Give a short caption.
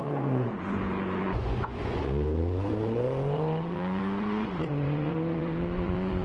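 Several cars accelerating hard past in turn, each engine note climbing in pitch, dropping at a gear change and climbing again, over tyre and road noise.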